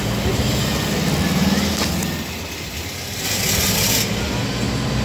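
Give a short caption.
Steady engine and road rumble heard inside a moving van's cabin.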